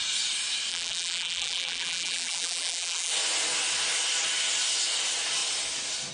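ÖBB class 93 steam tank locomotive 93.1455 venting steam through its open cylinder drain cocks: a loud, steady hiss that dips near the end and comes back.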